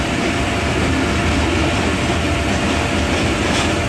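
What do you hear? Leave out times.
Passenger train rolling into a station, heard from inside a carriage: a steady rumble of wheels on the track with a few faint clicks.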